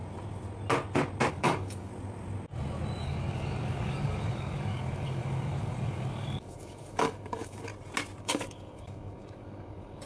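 Sharp knocks and clicks of an aluminium cake tin handled on a kitchen counter: four quick clicks about half a second in, a steady low hum in the middle, then a few louder knocks and faint taps near the end as the tin is turned upside down to release the cake.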